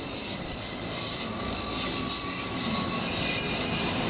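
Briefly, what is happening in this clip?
Steady outdoor background noise, an even hiss and low rumble with a faint high whine, with no distinct events.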